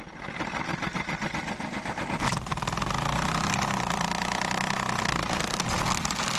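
Electric drill with a hole saw boring through a house wall from the inside, first the pilot bit and then the saw cutting out through the vinyl siding. The drill runs steadily and stops near the end.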